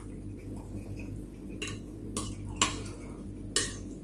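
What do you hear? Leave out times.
Metal fork clinking and scraping against a ceramic plate in scattered taps, with quiet chewing between them.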